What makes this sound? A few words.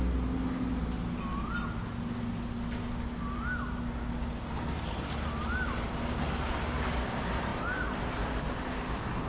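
road traffic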